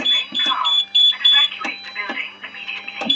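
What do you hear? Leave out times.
Fire alarm sounders going off after a smoke detector has been triggered in a system test. A loud, steady high-pitched tone sounds in two long blasts, over an alternating stepped-tone alarm and a recorded spoken voice message from a Fire Cryer voice sounder.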